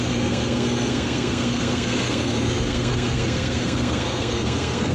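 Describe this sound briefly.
Caterpillar 349F excavator's diesel engine running steadily under load.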